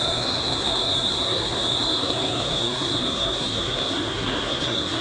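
Light single-engine propeller airplane's engine running at idle, heard from inside the cockpit during the landing rollout, with a steady high-pitched whine that drifts slightly lower.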